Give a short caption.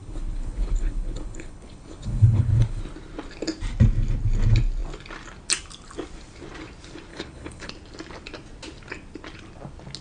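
Close-miked chewing and biting of a bacon and scrambled-egg bagel: small wet mouth clicks and soft crunches throughout.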